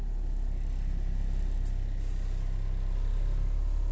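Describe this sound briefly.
LiAZ 5292 low-floor city bus running, heard from inside the passenger cabin.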